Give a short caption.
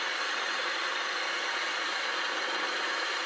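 Forced-air propane forge burner running.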